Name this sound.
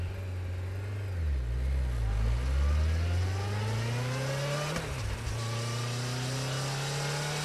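motorcycle engine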